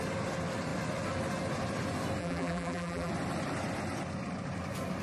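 Rice combine harvester running steadily as it cuts standing rice: a dense, even mechanical noise with a constant hum.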